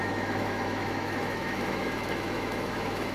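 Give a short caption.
Pillar drill running and drilling a 7/64-inch tapping hole (for a 6-32 UNC thread) into a metal disc.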